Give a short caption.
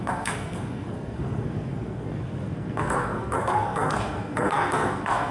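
Table tennis ball clicking off rubber paddles and the table.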